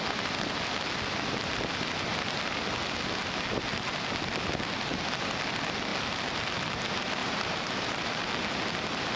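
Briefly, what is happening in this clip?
A mountain river in flood, its muddy torrent rushing in a steady, unbroken roar.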